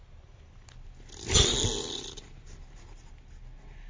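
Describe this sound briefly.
Young opossum growling, the defensive threat sound of a nervous animal that only wants to get away.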